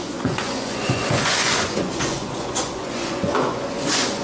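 Footsteps on a hardwood floor: a few scattered soft knocks and brief shuffles as someone walks through a room.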